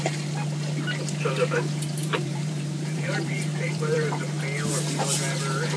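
Boat's outboard motor running at a steady, low idle hum, with faint voices over it.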